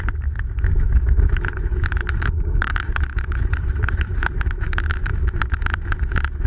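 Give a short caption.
Bicycle riding over packed snow: a steady low rumble of wind on the microphone and tyre noise, with a constant patter of small clicks and rattles.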